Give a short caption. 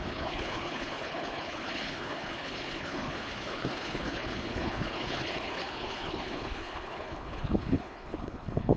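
A steady, even rumble of distant machinery or traffic.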